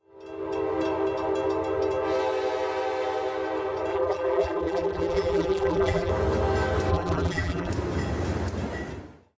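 Locomotive air horn sounding one long chord for about seven seconds over the rumble and clicking of a passing train. The horn stops shortly before the train noise cuts off near the end.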